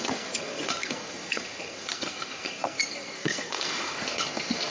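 Badminton rally: rackets cracking against the shuttlecock in a run of sharp hits, with players' shoes squeaking and thudding on the court mat between strokes.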